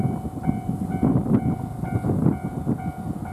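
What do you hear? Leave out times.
Level crossing alarm ringing steadily over a low rumbling noise.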